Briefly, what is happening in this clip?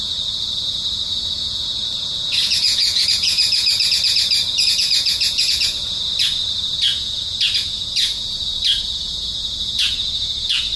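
A steady, high-pitched insect drone with birds calling over it.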